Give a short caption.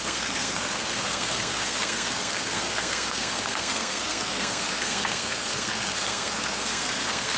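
A steady, even hiss of noise with a few faint ticks scattered through it.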